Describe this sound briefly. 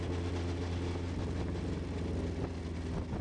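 1960 Cooper T53 Lowline racing car's engine running at steady, moderate revs with little change in pitch as the car cruises at about 40–45 mph, with wind buffeting the on-board microphone.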